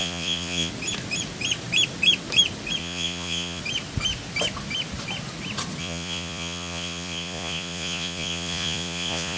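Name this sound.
bird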